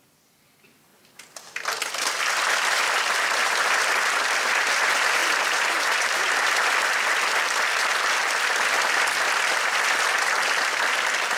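Concert audience applauding: after a short hush, scattered claps start about one and a half seconds in and swell within a second into steady, dense applause.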